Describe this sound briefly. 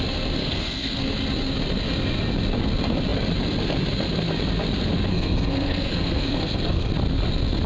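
Freight cars rolling past at close range: a steady rumble of steel wheels on the rails.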